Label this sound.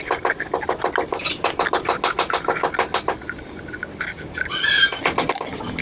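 birds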